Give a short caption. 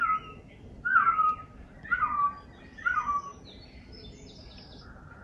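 Birds calling on a nature film's soundtrack.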